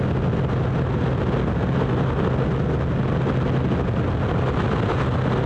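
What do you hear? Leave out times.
Motorcycle engine running at a steady cruise, heard from the rider's seat with a constant rush of wind and road noise; the pitch stays even throughout.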